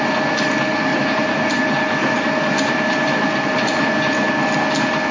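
Lorch lathe running with a steady two-tone whine and a faint tick about once a second. The whine stops just before the end.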